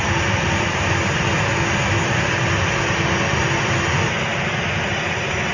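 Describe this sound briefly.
Steady jet turbine noise on an aircraft flight line: a continuous rush with a held whine, from an A-10C's turbofan engines or ground support gear running.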